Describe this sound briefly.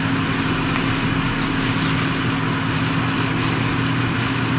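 Steady low hum of background room noise, with faint soft scratches of a crochet hook pulling cotton yarn through stitches.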